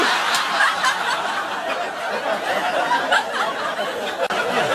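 Audience laughing: many voices at once in a steady mass of laughter.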